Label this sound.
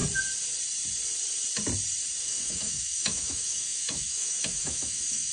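hand tools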